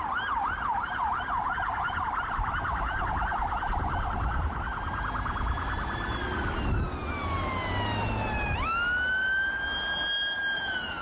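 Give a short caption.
UK police car sirens sounding over road traffic noise.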